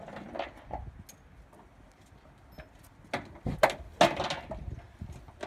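Metal clinks and knocks of ratchet tie-down straps and their hooks being handled on an aluminium trailer, with a few sharp knocks bunched about three to four and a half seconds in.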